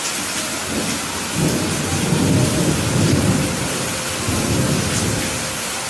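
A long roll of thunder over steady rain. The rumble swells about a second in, is loudest in the middle and dies away near the end, with the hiss of falling rain throughout.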